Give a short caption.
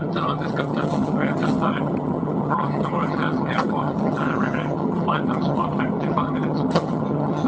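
Steady cabin noise of an Airbus A350-900 airliner in flight, heard from inside the cabin, with faint indistinct voices behind it.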